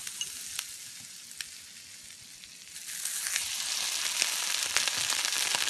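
Butter and food sizzling on a hot sizzling plate: a steady hiss with scattered crackles and pops, growing louder and busier about three seconds in.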